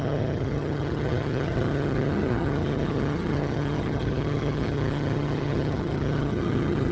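Yamaha Grizzly 700 ATV's single-cylinder engine running steadily at an even cruising speed on a gravel trail, with tyre noise from the gravel underneath.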